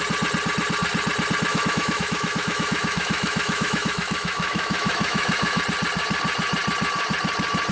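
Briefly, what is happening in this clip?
Bernard W239 single-cylinder engine running steadily at low speed, an even beat of firing strokes with a steady whine over it, on its first start after restoration while its Solex carburettor is being adjusted.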